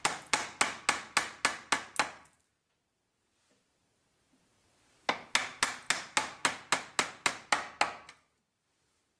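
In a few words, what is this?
chisel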